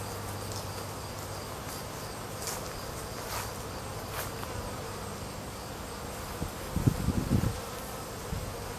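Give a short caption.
Honey bee swarm clustered on a tree branch: the steady hum of many bees buzzing.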